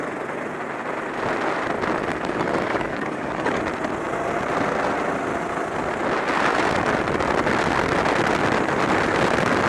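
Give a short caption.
Kart engine running hard, heard from onboard, its pitch rising and falling with the throttle through the corners.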